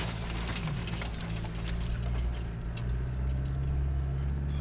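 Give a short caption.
Land Rover Discovery's 200Tdi four-cylinder turbo-diesel running at low speed while hedge branches scrape, crackle and snap against the bodywork and windscreen.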